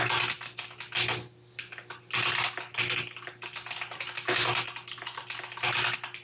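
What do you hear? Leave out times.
Typing on a computer keyboard: short runs of quick keystrokes with brief pauses between them.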